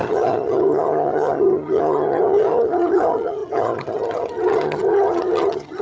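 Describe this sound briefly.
A pack of foxhounds baying and howling together, many overlapping cries at once.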